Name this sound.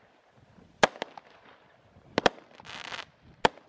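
fireworks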